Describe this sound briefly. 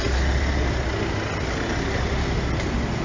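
A motor vehicle's engine rumbling past on a city street over steady traffic noise.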